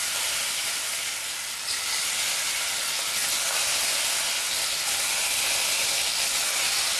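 Hot oil sizzling as spice-and-gram-flour-coated bitter gourd slices are dropped in one by one to deep-fry. A steady hiss starts as the first slice goes in and grows a little louder about one and a half seconds in as more slices are added.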